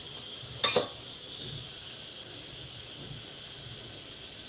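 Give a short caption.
Steady hiss of a steamer pot heating on the stove, broken by about eight short, sharp clinks and knocks as small plastic cups of batter are set onto the metal steamer tray and a spoon works in a bowl.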